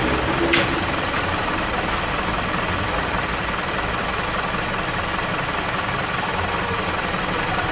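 Road vehicle engines idling steadily at a level crossing, with one sharp click about half a second in.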